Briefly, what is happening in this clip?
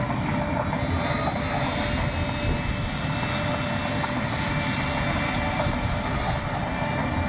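Several USAF Thunderbirds F-16 jet engines running on the ramp during start-up.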